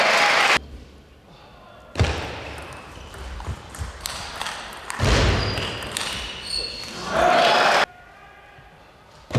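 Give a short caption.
Table tennis rallies: the ball ticking back and forth off bats and table, each point ending in a loud burst of shouting and cheering. The points are separated by sudden silent gaps.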